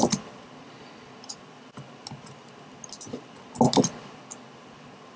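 Sparse, quiet clicks of a computer keyboard and mouse during code editing, with a louder cluster of a few clicks about three and a half seconds in, over near-silent room tone.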